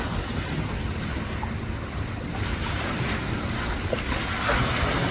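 Wind buffeting the microphone over choppy waves, swelling a little louder about four and a half seconds in.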